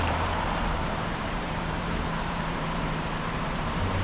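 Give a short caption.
City street traffic: cars and other motor vehicles driving past, engines running and tyres on the road.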